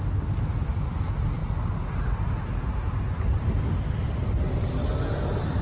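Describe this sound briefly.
Roadside traffic ambience.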